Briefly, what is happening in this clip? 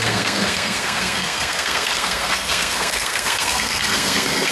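H0-scale model trains running on the layout's track: a steady rolling rattle of small metal wheels on the rails.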